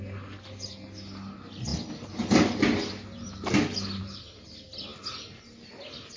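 Small birds chirping, many short falling chirps in quick succession, over a low steady hum that stops a little under four and a half seconds in. Two louder knocks come near the middle.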